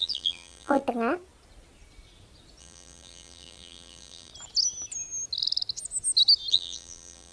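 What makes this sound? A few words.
bird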